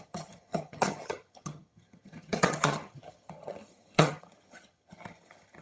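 Scissors slicing through packing tape along a cardboard box, then the cardboard flaps pulled open and pressed flat: a run of short scraping, rustling strokes with a sharp knock a little after the middle.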